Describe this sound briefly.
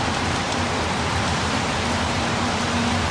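Thick curry simmering in a pan, a steady bubbling hiss.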